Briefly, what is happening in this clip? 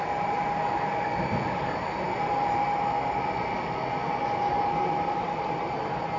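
Model diesel locomotive and freight train running past on the layout: a steady hum with a steady whine over it.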